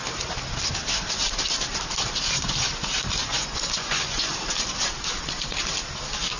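Hands slapping and pressing wet mud onto a bamboo stove frame: irregular soft pats and squelches with small clicks, a sharper slap about two seconds in and another about five and a half seconds in.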